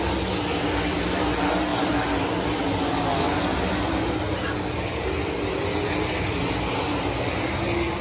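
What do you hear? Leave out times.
A field of 410 sprint cars racing, their methanol-burning V8 engines running flat out in layered overlapping engine notes.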